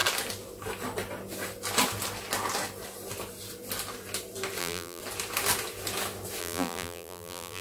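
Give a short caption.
Plastic bag and cardboard packaging crinkling and rustling in gloved hands.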